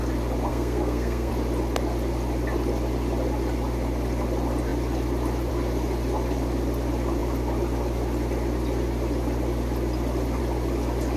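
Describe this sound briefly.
Aquarium equipment running: a steady low hum with a constant water-like rush.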